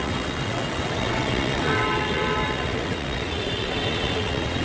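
Steady rush of heavy rain and floodwater on a waterlogged street with traffic running through it, and vehicle horns honking now and then.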